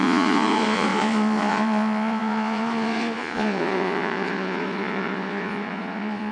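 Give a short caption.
Peugeot 106 hill-climb race car's engine pulling hard at high revs.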